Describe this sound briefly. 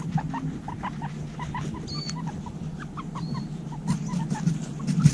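Guinea pigs eating apple right at the microphone: irregular chewing and crunching clicks.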